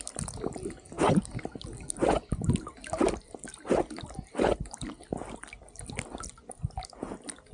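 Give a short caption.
Dog plunging into a pond and swimming, heard from a camera on its harness just above the water.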